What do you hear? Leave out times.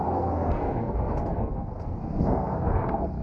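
Yamaha WR-X supermoto's single-cylinder four-stroke engine heard from on the bike while riding a rough dirt track.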